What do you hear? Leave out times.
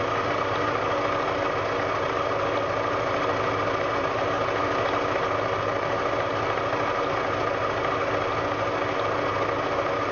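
Vertical milling machine running steadily as a drill bit is fed by hand into a muzzle brake to bore the pin hole. It makes a loud, even machine whine made of several steady pitches that does not change.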